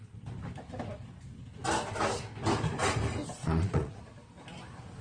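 Dishwashing at a sink under a running tap: a cup being scrubbed and handled, with a quick run of knocks and clatters against the sink and dishes in the middle.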